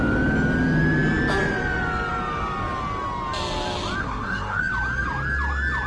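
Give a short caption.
Emergency-vehicle siren.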